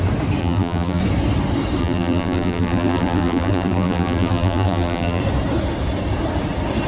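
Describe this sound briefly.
Intermodal freight train of container well cars rolling past close by: steel wheels running steadily on the rails, swelling and easing slightly as the cars go by.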